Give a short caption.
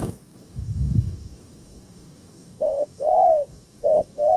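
Spotted dove cooing: two bouts of repeated coos.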